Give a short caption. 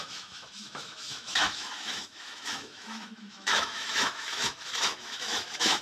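A spade jabbed again and again into fresh concrete in a rebar-caged footing to consolidate it by hand, in place of a poker vibrator.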